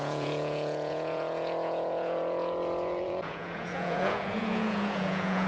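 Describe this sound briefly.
Mini Cooper JCW race car's four-cylinder engine revving hard up the hill. Its pitch climbs and drops sharply at each upshift.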